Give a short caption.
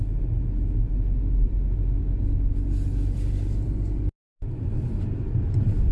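Car interior noise while driving: a steady low rumble of engine and tyres on the road, heard from inside the cabin, with a few faint clicks.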